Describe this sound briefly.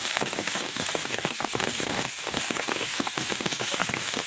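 Steady rain falling on leaves and floodwater, a dense patter of drops.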